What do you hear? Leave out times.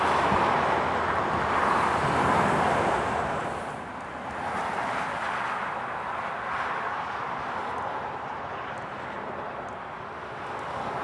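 Motorway traffic.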